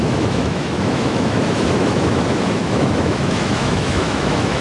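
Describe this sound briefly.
Sea surf washing against the shore with strong wind buffeting the microphone: a steady, even rush.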